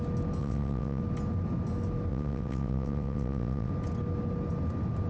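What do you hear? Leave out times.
Airbus A320 cabin noise at a window seat on final approach with flaps extended: a steady low roar of engines and airflow.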